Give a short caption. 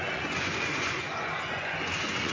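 Steady arena crowd noise at a basketball game, with a basketball being dribbled on the hardwood court.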